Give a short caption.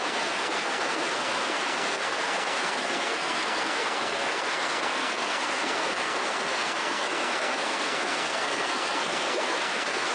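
Shallow rocky stream running over stones and small cascades: a steady, unbroken rush of water.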